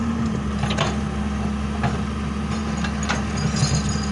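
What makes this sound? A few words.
excavator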